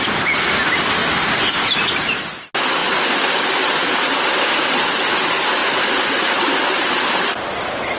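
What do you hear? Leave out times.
Outdoor nature ambience: birds chirping over a steady background hiss. The background changes abruptly several times.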